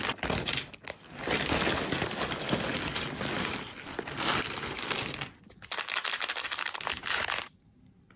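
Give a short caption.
Crinkling, rustling and light clattering of dry snacks (breadsticks, dried bagel rings, crackers and cookies) being handled and laid onto a bamboo serving platter.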